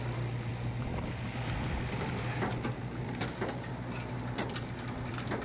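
An engine running steadily with a low hum. From about two seconds in, a run of sharp metallic clicks and knocks comes from parts being handled at the wrecked truck front.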